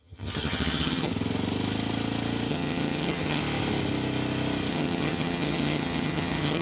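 A 1981 Honda XL500S's single-cylinder four-stroke engine catching about half a second in and then idling steadily, with a slight change in its beat about halfway through.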